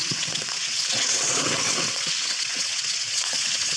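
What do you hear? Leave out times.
Food frying in a pan: a steady sizzle with scattered small crackles and pops.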